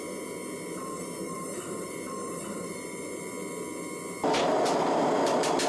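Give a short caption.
A faint hiss.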